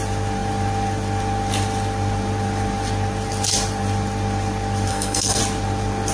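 Lettuce leaves handled and torn by hand, giving four short, crisp rustles; the loudest come about three and a half and five seconds in. Under them runs a steady low electrical hum.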